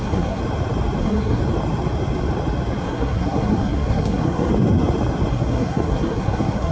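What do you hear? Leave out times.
Steady low rumbling noise.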